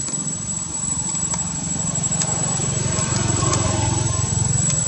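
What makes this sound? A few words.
vehicle engine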